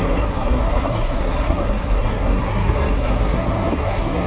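Triumph Tiger 900 Rally Pro's three-cylinder engine running steadily as the motorcycle starts up a steep, loose dirt climb.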